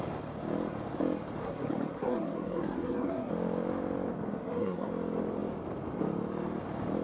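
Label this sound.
dirt bike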